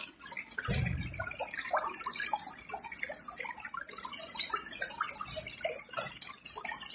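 Shallow stream trickling and splashing over stones, a dense patter of small drips and gurgles, with a brief low thump about half a second in.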